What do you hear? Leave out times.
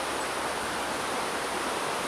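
Shallow river rushing over a rocky bed through riffles, a steady even rush of water.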